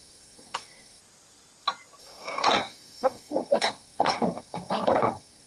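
A run of irregular clicks and light knocks, hard objects tapping together, sparse at first and then coming in quick succession, with the loudest knock about halfway through.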